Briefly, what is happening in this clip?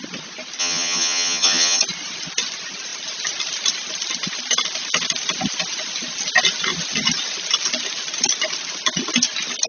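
Heavy rain with small hail.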